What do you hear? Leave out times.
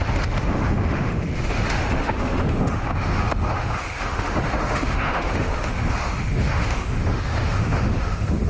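Mountain bike ridden fast down a dirt trail: steady wind noise on the microphone over the rush of the tyres, with frequent knocks and clatter from the bike over rough ground.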